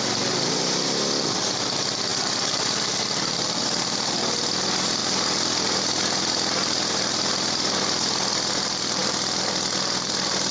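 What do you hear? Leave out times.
Harley-Davidson V-twin motorcycle engine running while the bike is ridden on a stationary Jumpstart roller stand.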